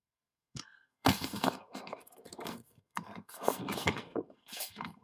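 Small plastic toys being handled and rummaged, giving a run of scrapes, clacks and rustles that starts about a second in.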